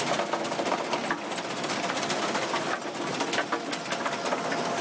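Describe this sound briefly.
Powerscreen Warrior 1800 mobile screener running under load as it screens topsoil. The diesel power unit and the vibrating screen make a loud, steady mechanical noise, with a dense rattle of soil clods and stones shaking over the screen mesh and riding the conveyors.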